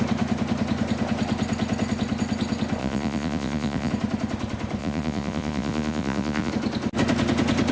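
Vintage tractor's hot-bulb engine running, beating out a fast, even string of pops, about ten a second. The sound breaks off briefly about seven seconds in and comes back louder.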